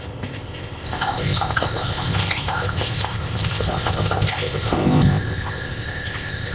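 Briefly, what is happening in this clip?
A plastic fish bag crinkles briefly in the hand.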